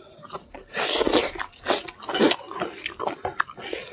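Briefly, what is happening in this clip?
Close-miked chewing and crunching of a mouthful of food, in irregular bursts with wet clicks. A hand squishes and mixes rice and curry on a wooden plate.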